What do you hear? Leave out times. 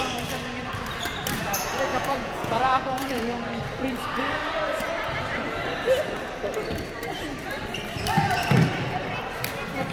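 Badminton doubles rally: sharp strikes of rackets on the shuttlecock and footsteps thudding on the wooden court floor, in a large hall. Voices talk in the background throughout, and a few heavier thuds stand out along the way.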